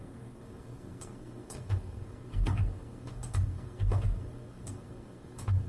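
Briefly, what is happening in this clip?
Computer keyboard being typed on, faint, in short irregular runs of keystrokes with small desk thumps under them.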